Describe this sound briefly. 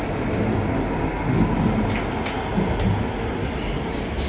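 Interior of a U-Bahn/light-rail car running on the tracks.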